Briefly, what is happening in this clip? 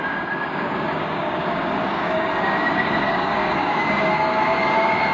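Gas turbine jet engine spooling up: a whine that rises steadily in pitch over a broad rushing noise, growing louder throughout.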